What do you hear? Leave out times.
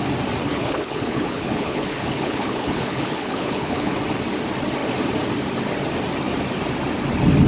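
Heavy monsoon rain falling steadily, a continuous hiss.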